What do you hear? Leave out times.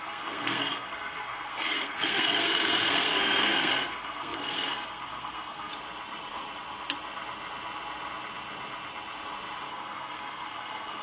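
Carbide-insert turning tool scraping wood from a spinning blank on a Laguna Revo 12/16 lathe, hollowing a recess in a series of cuts with short breaks between them.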